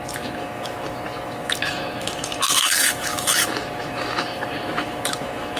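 Crunchy Kkokkalcorn corn snacks being chewed, with faint crunches throughout and a loud crunch about two and a half seconds in, followed by a smaller one about a second later.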